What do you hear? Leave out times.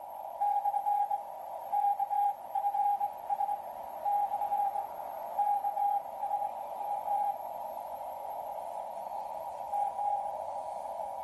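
Morse code (CW) from the coast station KPH received on a shortwave receiver: a single steady tone keyed on and off in dots and dashes over a narrow band of static hiss.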